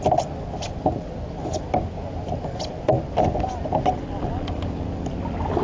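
Paddling a plastic fishing kayak: a string of short, sharp knocks and clicks from the paddle and hull, loudest a little past two and a half seconds in, over a steady low background.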